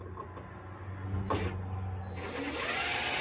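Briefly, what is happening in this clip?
Power drill driving screws home into wood.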